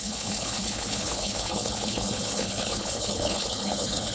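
Tap water running steadily into a bowl of lettuce leaves, splashing onto the leaves and the pooled water. A low steady hum sits underneath.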